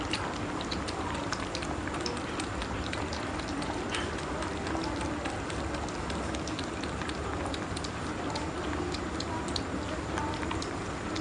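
Two cats lapping milk from a steel plate: faint, quick, irregular wet lapping clicks.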